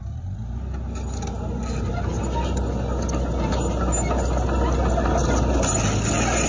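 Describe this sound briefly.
Heavy construction machinery running.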